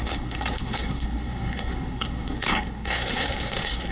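Shipping package crinkling and rustling as it is handled and opened, with one louder, brief crackle about two and a half seconds in.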